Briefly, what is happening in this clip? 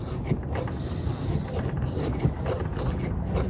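Knife blade shaving down a wooden stick to carve feather curls: faint, irregular scraping strokes with a few light clicks.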